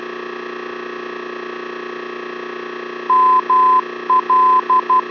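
Melbourne VOR's Morse code identifier in the aircraft's audio: a tone near 1 kHz keyed dash-dash, dot-dash-dot-dot, dash (M, L and the start of B of 'MLB'), starting about three seconds in, over a steady electrical hum. The ident confirms the nav radio is tuned to the right station.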